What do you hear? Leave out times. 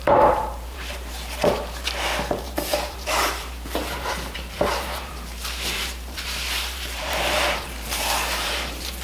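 Hands in disposable gloves shaking dry BBQ rub from a glass jar onto a raw pork butt and rubbing and patting it into the meat on a wooden cutting board, with irregular rustling throughout.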